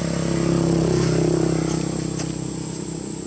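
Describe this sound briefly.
Outdoor ambience of insects droning on one steady high tone.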